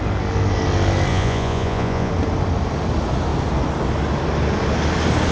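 Road traffic moving through a city crossing: cars and trucks pulling through with engine rumble and tyre noise. The sound builds about half a second in and grows louder again near the end as a truck passes close.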